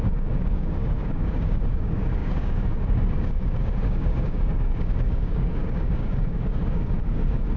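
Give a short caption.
Steady road noise of a car cruising at highway speed, heard inside the cabin.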